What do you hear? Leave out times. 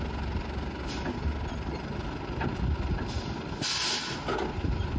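Leach Sanicruiser rear-loader garbage truck's engine running as it pulls away.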